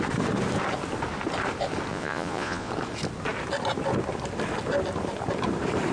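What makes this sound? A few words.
fork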